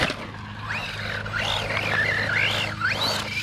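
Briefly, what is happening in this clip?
Losi Baja Rey RC trophy truck on a 3S LiPo, its brushless motor and drivetrain whining up and down in pitch as the throttle is worked again and again. Short bursts of tyre and dirt noise come as it lands and slides.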